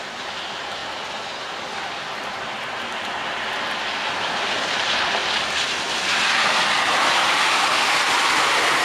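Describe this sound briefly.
Steady hiss of rain and running water on a flooded street, with a vehicle's tyres swishing through the floodwater.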